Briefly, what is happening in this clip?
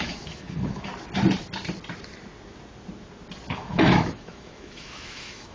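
Three-month-old Yorkshire terrier puppy barking in short, sharp yaps: a few single barks spaced out.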